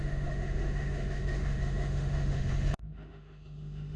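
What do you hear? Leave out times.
A rat-rod hot rod's engine running as the car rolls slowly past, a steady low engine note.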